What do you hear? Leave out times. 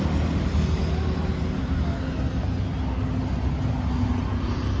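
Steady low rumble of road traffic going past, motorcycles and other vehicles.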